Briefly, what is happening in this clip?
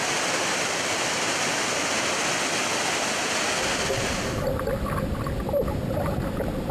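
Rushing water of a waterfall and its churning pool, heard right at the water surface.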